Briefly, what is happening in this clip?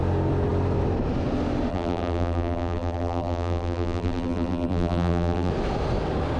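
Motor scooter's small engine running while it is ridden, its pitch rising and falling with the throttle, with wind rushing over the microphone.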